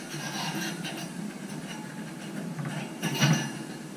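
Small metal fishing hooks clicking and ticking against the wire bars of an oven rack as they are unhooked and lifted off by hand, with a couple of sharper clicks near the end.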